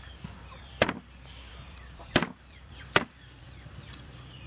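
Cleaver chopping through a fish onto a wooden chopping board: three sharp chops, the first about half a second in, the next two a little over a second and then just under a second apart.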